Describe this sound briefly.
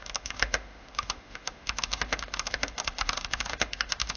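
Continuous fast typing on an IQUNIX F96 mechanical keyboard with Cherry MX Red linear switches and thick PBT KAT-profile keycaps: a dense patter of keystrokes broken by a few short pauses.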